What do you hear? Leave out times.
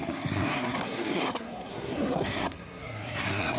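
Demolition of a brick wall: hammer blows on brick and concrete, with bricks breaking away and rubble falling, in a run of sharp knocks.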